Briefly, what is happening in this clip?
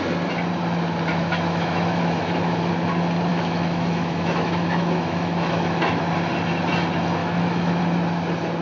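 High-reach demolition excavator's diesel engine running steadily.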